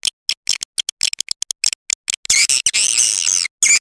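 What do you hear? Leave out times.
Recorded swiftlet lure call, the 'walet' calling sound played to draw swiftlets: high-pitched twittering bursts.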